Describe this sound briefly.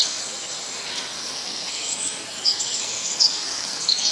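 Small songbirds chirping and trilling over a faint steady background hiss.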